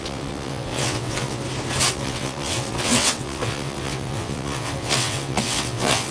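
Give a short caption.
Scrubbing a stainless steel sink coated in blue cleaning paste: rough scratching and scraping over a steady low hum.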